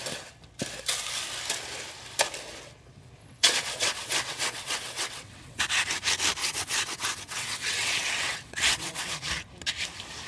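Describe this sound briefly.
A shovel and a metal hand float scraping and rubbing over wet concrete in repeated back-and-forth strokes, as fresh concrete is placed and floated smooth in a form.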